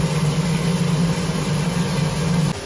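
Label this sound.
motor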